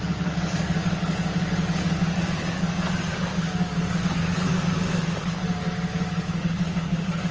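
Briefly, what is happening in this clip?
Jeep Wrangler YJ engine idling steadily, with no revving.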